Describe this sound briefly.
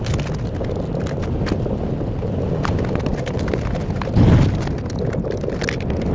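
Scattered knocks and clicks of standing-desk parts being handled and set down.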